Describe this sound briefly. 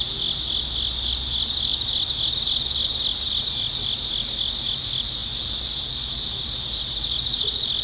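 Summer insect chorus: several insects trilling at once, each a steady pulsing trill at its own high pitch, overlapping without a break.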